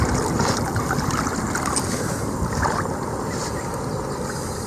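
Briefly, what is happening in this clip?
Golden retrievers wading and swimming through a river: steady water sloshing.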